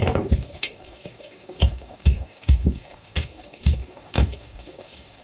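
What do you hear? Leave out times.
Machete and hatchet blows on bamboo poles, chopping and splitting them into stakes.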